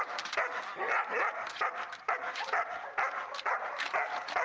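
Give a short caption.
A protection-trained dog barking rapidly and without pause in a bark-and-hold (verbellen) exercise, barking at the helper.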